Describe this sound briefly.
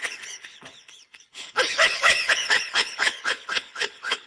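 High-pitched giggling laughter.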